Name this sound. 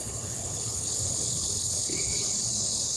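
insects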